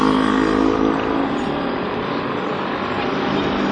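Motorcycle engine running steadily while riding along a road, with a humming drone that is strongest in the first couple of seconds.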